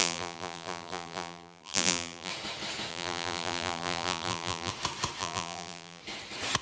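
Airsoft rifles firing rapid bursts, a fast rattle of shots echoing off the rock walls of a mine tunnel. The fire runs nearly continuous through the middle, and a few separate shots come near the end.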